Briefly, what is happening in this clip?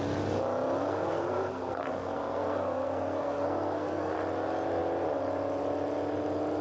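Dodge Challenger SRT Hellcat's supercharged 6.2-litre V8 at full throttle, accelerating hard through the gears. The engine note climbs in pitch again and again and drops back at each upshift.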